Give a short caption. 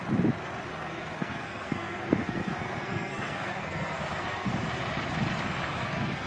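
Steady low rumble of vehicles, from the tram rolling over its grassed track and from road traffic, with a few short low thumps.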